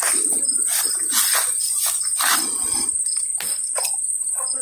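Insects trilling in the grass: a steady, high-pitched drone with an even pulsing chirp beneath it. Over it are short rustling handling noises, and one sharp click about three and a half seconds in.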